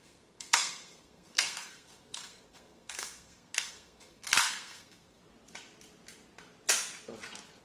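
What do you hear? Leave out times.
Crab leg shells being cracked and snapped apart by hand.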